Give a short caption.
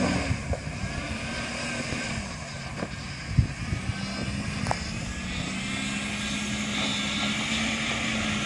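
A 1989 Jeep Cherokee XJ's engine running at low revs as it crawls over a rocky dirt trail, a steady drone that dips and rises in pitch a few times. A couple of dull thumps come through.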